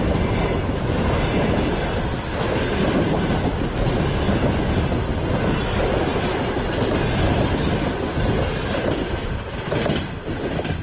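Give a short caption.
An EP1M electric locomotive hauling a passenger train passes at speed.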